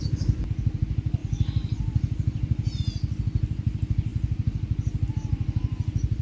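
An engine running steadily, heard as a low, rapid, even throb, with a few faint high bird chirps over it.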